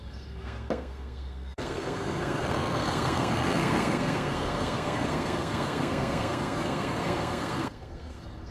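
A single sharp click about half a second in, then a heat gun blowing hot air over a thin metal panel to soften it for bending: a steady rushing hiss that starts abruptly about one and a half seconds in and cuts off abruptly near the end.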